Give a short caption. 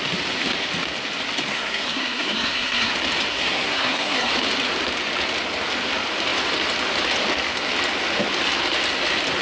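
Model train running on the layout's track: a locomotive hauling a rake of Pullman coaches makes a steady rolling whir.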